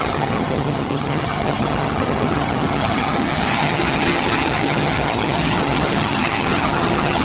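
Small sea waves breaking and washing on a sandy beach, a steady surf with gentle swells in loudness, and wind rumbling on the microphone.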